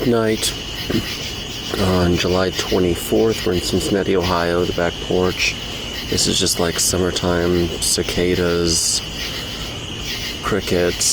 Soundscapes > Urban
AMBSubn-Summer Hot Summer Night in Backyard, cicadas, crickets, midnight QCF Cincinnati Ohio Sony D100
Hot Summer Evening in neighborhood park, Cincinnati, OH.
ambience, field-recording, park